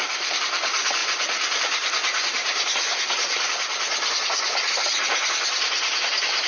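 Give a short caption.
LNER A3 Pacific 60103 Flying Scotsman hauling its train, heard from an open carriage window: a steady rush of running noise with the carriage wheels clicking over the rail joints and the hiss of steam.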